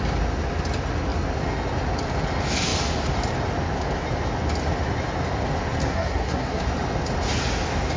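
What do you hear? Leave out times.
CSX diesel locomotive running steadily while it is turned on a turntable.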